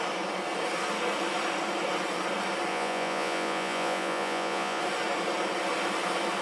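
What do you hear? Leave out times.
MAPP gas hand torch burning with a steady hiss while it heats a seized screw to loosen it.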